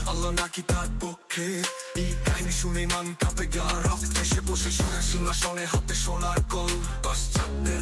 Speech > Solo speech
A Bengali political commentary audio titled "সুদের সিংহাসনে কে", raising questions about the power structure behind interest-based financial systems. #0:12 starts the main dialogue. Ideal for awareness campaigns, political education, or sound sampling in multimedia projects.